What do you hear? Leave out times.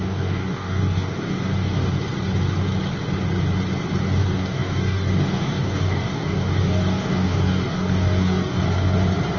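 Rice combine harvester's diesel engine running under load as it cuts, with an even low throb, growing louder as the machine comes closer.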